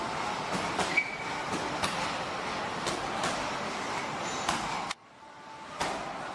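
Punches and kicks landing on Muay Thai pads: irregular sharp smacks, sometimes two or three in quick succession, over a steady rushing background noise. The background noise cuts out for under a second about four and a half seconds in.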